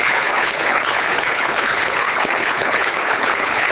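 Audience applauding steadily: a large crowd clapping in sustained applause after a tribute speech.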